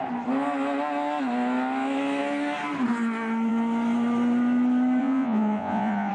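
Rally car engine running hard under acceleration, revs climbing and then dropping sharply with quick upshifts about one and a half and two and a half seconds in, held high for a couple of seconds, then dropping again near the end.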